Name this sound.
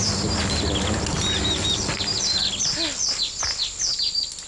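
bird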